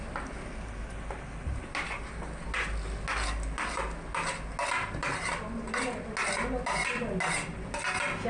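A metal spoon scraping and knocking tomato paste off a plate into a cooking pot: a quick, irregular run of clinks and scrapes that starts about one and a half seconds in.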